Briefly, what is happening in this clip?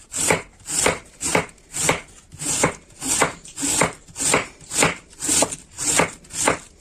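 Large chef's knife shredding a head of white cabbage on a wooden cutting board.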